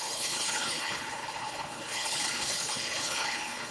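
Knife blade pressed against the running 120-grit ceramic belt of a belt grinder, giving a rasping grind in two passes of about two seconds each over the grinder motor's steady hum. The grind widens the bevel back onto the knife's soft stainless cladding.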